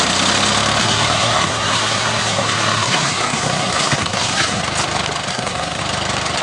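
Vintage farm tractor engine running steadily as it pulls a grain binder through standing wheat, its low hum easing off a little about three seconds in. A few light clicks from the binder's mechanism come in the second half.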